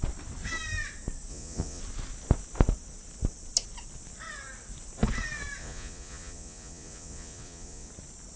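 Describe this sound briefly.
Common marmosets calling.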